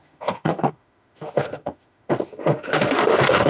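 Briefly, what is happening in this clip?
Loose salvaged batteries clattering and rattling against each other and a hard plastic tub as they are rummaged through and picked out by hand.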